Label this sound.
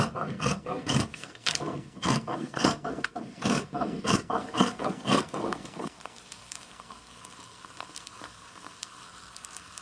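scissors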